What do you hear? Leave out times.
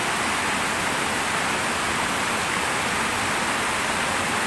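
Water of a shallow forest stream pouring over a low, wide cascade, a steady, even rush.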